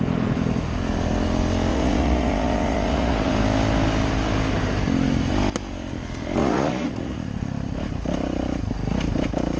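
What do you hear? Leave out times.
Yamaha YZ450F dirt bike's single-cylinder four-stroke engine under way, revving up and easing off again and again as it is ridden along a rough trail.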